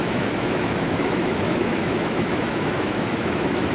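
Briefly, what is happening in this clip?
A small waterfall on a fast, swollen stream pouring over boulders: a steady, unbroken rush of water.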